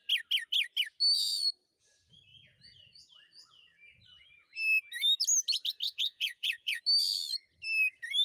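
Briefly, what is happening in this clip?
Oriental magpie-robin (kacer) singing loudly in three bursts of rapid, repeated high notes.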